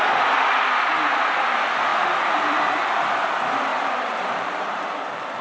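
Large baseball stadium crowd singing together in unison, thousands of voices blending into one dense wash. The sound fades out over the last couple of seconds.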